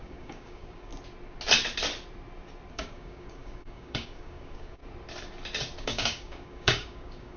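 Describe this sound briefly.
Go stones placed one after another on a board as the game's moves are replayed.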